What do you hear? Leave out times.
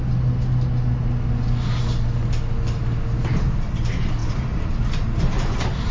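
6.9-litre turbo diesel engine of a 2004 MAN 12.223 SLF city bus running under way, heard from the driver's cab.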